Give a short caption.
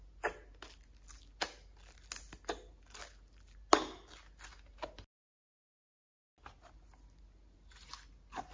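White slime being poked, stretched and folded by hand, giving a string of short sticky pops and crackles as it pulls apart and air pockets burst.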